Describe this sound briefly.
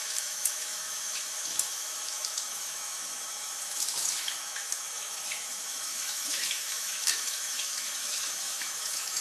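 Water running steadily from a bathroom sink mixer tap into the basin as hands are rinsed under the stream.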